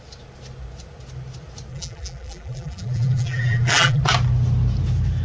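Laptop cooling fan being wiped clean of dust by hand. Quiet rubbing and handling noises grow louder about halfway through, with two short scrapes about three and a half seconds in.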